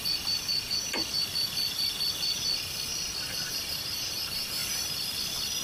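Night insects, crickets among them, chirping in a steady, rapidly pulsing high chorus, with a single short click about a second in.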